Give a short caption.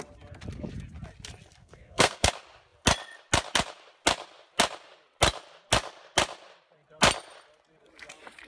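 Gunshots from a 3-gun competitor's firearms during a timed stage: quick strings of two to five shots separated by short pauses.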